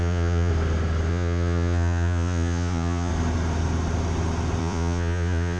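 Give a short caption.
Cessna 172's piston engine and propeller droning steadily in flight, heard inside the cabin as a loud low hum.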